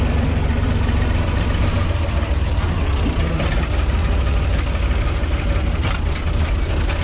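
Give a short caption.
UTB U445 DT 4x4 tractor's diesel engine running steadily, heard loud from inside the cab, with a strong low drone.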